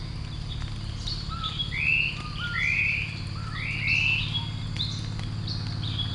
桃米里, Puli Township, Nantou County - the morning
Traffic Sound, Chicken sounds, Bird sounds, Water droplets fall foliage
Nantou County, Puli Township, 水上巷, 21 April 2016, 05:27